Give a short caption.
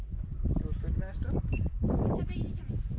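Voices talking and calling out.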